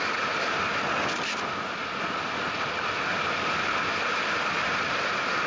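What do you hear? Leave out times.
Steady rushing noise of wind and road from a camera mounted on a moving vehicle.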